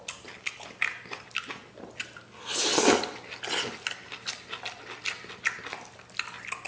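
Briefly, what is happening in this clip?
A person slurping noodles and chewing.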